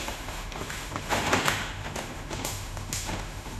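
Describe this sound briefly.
Kitten eating wet pâté from a bowl: irregular wet smacking and chewing clicks.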